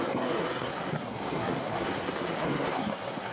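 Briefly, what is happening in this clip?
River rapids: fast water rushing and splashing around a kayak being paddled through a low rapid, with wind buffeting the microphone.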